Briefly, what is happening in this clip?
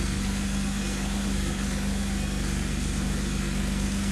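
1958 Jaguar XK inline-six with twin SU carburettors running on an engine stand. It idles steadily.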